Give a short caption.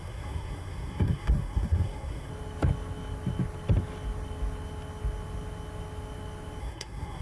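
Computer keyboard keystrokes.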